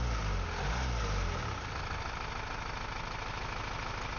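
Car engine revved twice in quick blips, its pitch rising and falling each time, then settling into a steady idle.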